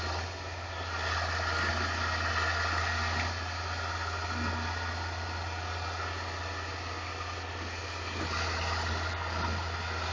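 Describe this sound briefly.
Caterpillar 225 hydraulic excavator's diesel engine running steadily.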